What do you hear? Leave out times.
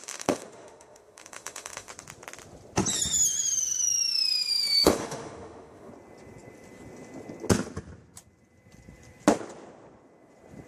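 Consumer fireworks fired from a mortar rack: a string of sharp bangs at uneven intervals, with a short stretch of crackling.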